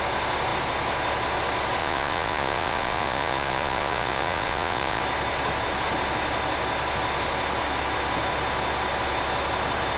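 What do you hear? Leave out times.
KiHa 40 diesel railcar approaching, its engine running steadily.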